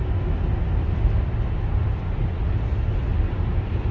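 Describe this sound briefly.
Steady road and engine noise inside a car's cabin at highway speed, a low, even rumble of tyres and wind.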